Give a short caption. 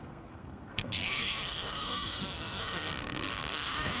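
A fishing reel's spool spinning as line pays out behind a planer board, giving a high whirring hiss.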